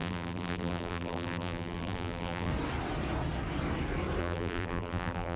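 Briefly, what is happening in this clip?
Roar of ship-launched missiles, the rocket motors firing and climbing away from the vertical launch cells.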